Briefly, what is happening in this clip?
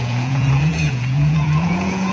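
Off-road 4x4's engine revving, its pitch climbing and dropping several times as the throttle is worked.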